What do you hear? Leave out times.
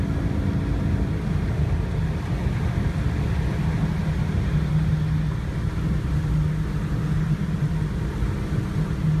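Engine of a small aluminium motorboat running steadily under way, a loud continuous drone.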